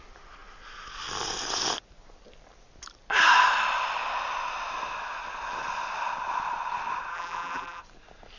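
A man slurping hot tea from a thermos cup, the slurp rising and cutting off suddenly, then after a short pause a long breathy, satisfied 'aaah' held for about four seconds and fading slowly.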